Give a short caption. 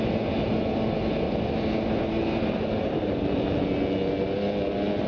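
Small moped engines running under way on a dirt track, heard from the handlebar of one of the mopeds, the engine pitch rising and falling several times with the throttle.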